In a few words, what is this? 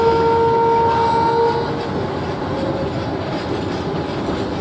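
locomotive horn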